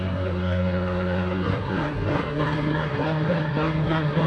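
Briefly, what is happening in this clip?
Pulling tractor's engine running with a fast, throbbing rhythm.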